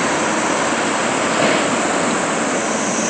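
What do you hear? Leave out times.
Steady drone of a small general cargo ship's diesel engine passing close by, with the rush of water from its bow wave and wake.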